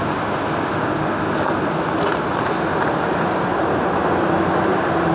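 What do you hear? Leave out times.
Adelaide Metro electric train passing close.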